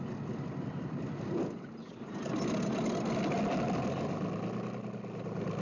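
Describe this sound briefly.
T-34-85 tank's V12 diesel engine running.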